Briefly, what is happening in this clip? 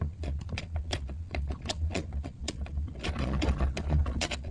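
Light, irregular clicks and taps of a small nut being fed on by hand onto a threaded stud, taken slowly to avoid cross-threading.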